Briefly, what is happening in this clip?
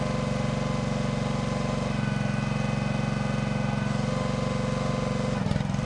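Huskee 27-ton log splitter's small gas engine running steadily, driving the hydraulic pump while the log lift is worked.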